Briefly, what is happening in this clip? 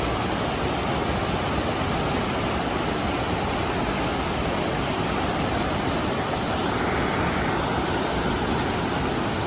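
Fast mountain river rushing through rapids over boulders: a steady, unbroken whitewater rush.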